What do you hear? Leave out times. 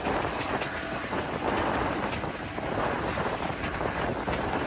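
Class 55 Deltic locomotive's two Napier Deltic two-stroke diesel engines working hard at the head of the train, heard from an open coach window, with the coaches' wheels running and clicking on the rails and wind on the microphone.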